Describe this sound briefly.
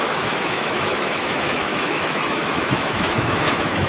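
Steady rushing noise, with a few faint clicks.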